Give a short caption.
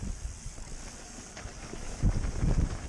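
Wind buffeting the microphone of a camera on a descending mountain bike, with the rattles, knocks and thumps of the bike running fast over a rough dirt downhill trail.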